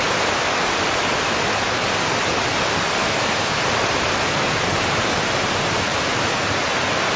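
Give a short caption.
Steady rushing of river water.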